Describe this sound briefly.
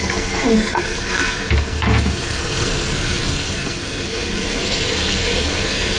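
Chicken pieces frying in oil in a steel wok.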